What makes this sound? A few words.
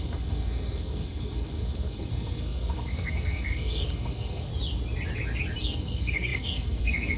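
bird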